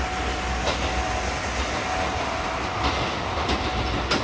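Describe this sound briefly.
Tobu 8000 series electric commuter train approaching and running past.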